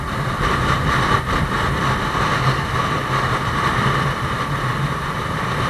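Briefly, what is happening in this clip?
Motorbike engine running steadily while riding, with road and wind noise.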